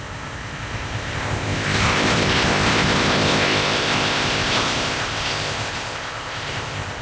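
A small ocean wave breaking on a sandy beach and washing up the shore. The rush swells about one and a half seconds in and slowly fades toward the end.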